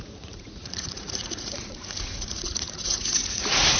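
Water trickling and splashing beside a small boat, with light scattered clicks, growing louder near the end.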